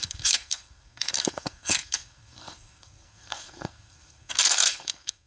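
Deer slug shells being pushed one after another into a 12-gauge shotgun's magazine tube: a run of sharp clicks and clacks, with a louder clatter of several clacks near the end.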